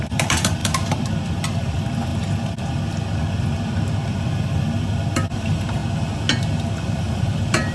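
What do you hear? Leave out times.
Metal tongs clinking against a stainless steel pot as cooked artichokes are lifted out, with water dripping back into the pot. There are scattered single clinks.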